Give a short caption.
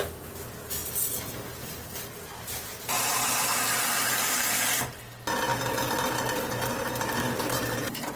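Tap water running on and off into a stainless steel kitchen sink and drain, with knocks of the metal drain strainer being handled.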